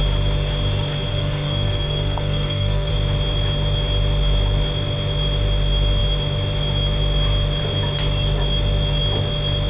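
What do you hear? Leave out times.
Steady electrical hum with a thin high-pitched whine over it, and a couple of faint ticks.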